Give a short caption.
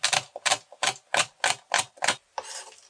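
A dark chocolate bar being broken up.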